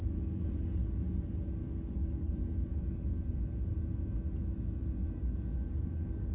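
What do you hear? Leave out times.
Boeing 737-800's CFM56-7B turbofan engines heard from inside the cabin, spooling up to takeoff thrust.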